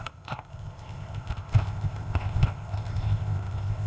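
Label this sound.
wind noise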